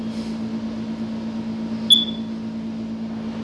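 Steady machine hum with one low pitch. About one and a half seconds in comes a single sharp metallic clink that rings briefly, steel tools on a truck clutch pressure plate.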